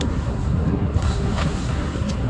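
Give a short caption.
Car interior noise: a steady low rumble of engine and road noise heard from inside the cabin.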